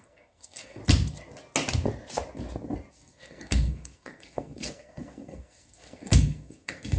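Burpees on a floor at home: bare feet and body landing with three heavy thuds a little over two and a half seconds apart, with lighter knocks and shuffles between them.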